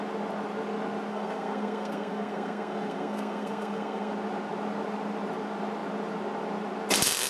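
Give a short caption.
MIG welder laying tack welds on a sheet-steel fan shroud.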